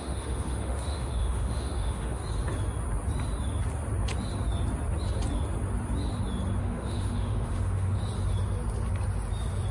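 Outdoor woodland ambience: a short, slightly falling high chirp repeats about one and a half times a second over a steady high-pitched insect drone and a steady low rumble.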